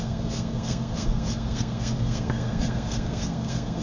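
A white ink pad rubbed lightly back and forth over embossed black cardstock, quiet rubbing strokes at about four a second.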